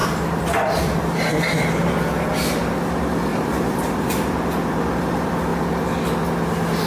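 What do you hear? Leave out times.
A few clunks and knocks of a metal tractor diesel tank being handled.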